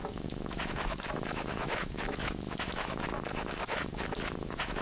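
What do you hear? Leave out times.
Wood fire crackling in a fireplace: irregular pops and snaps.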